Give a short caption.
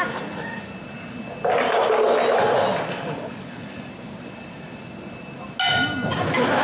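Foley props worked live on stage.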